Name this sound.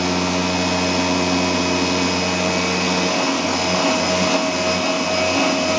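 vacuum cleaner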